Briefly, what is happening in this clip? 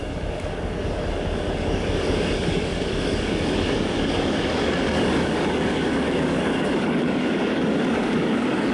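Nohab MY 105 diesel-electric locomotive, GM-engined, running loudly as it passes close by. A string of heavy freight wagons follows, rolling past with a steady clatter of wheels on the rails.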